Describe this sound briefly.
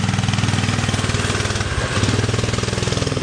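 Small mini bike engine running steadily, its pitch and loudness rising and falling with the throttle.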